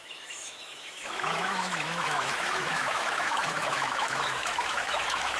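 Water trickling and splashing in a steady wash that sets in about half a second in.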